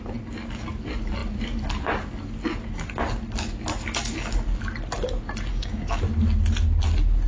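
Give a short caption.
A person chewing Very Berry Cheerios in milk: a faint, continuous run of small crisp crunches, with a few louder crunches along the way.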